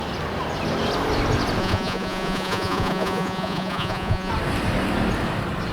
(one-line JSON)
{"title": "Fanshucuo, Shueilin Township - Small village", "date": "2015-02-18 08:45:00", "description": "Small village, the sound of birds\nZoom H2n MS +XY", "latitude": "23.54", "longitude": "120.22", "altitude": "6", "timezone": "Asia/Taipei"}